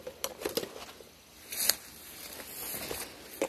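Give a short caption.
Intermittent rustling with a handful of short, sharp knocks and scrapes: close handling noise from bird feeders being handled and hung.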